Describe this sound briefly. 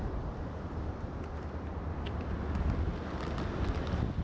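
Wind buffeting the microphone in a steady low rumble.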